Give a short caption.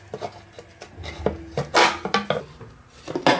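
Irregular knocks and clinks as the wooden tabletop and metal fittings of an antique pedal-powered scroll saw are handled and set in place on its cast iron frame.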